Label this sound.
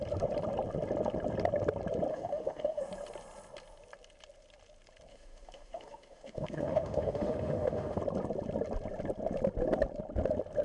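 water bubbles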